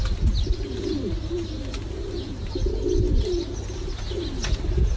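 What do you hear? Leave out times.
Domestic pigeons cooing over and over, many short low coos from several birds overlapping.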